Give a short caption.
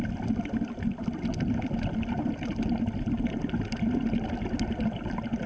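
Scuba diver's regulator breathing, heard underwater.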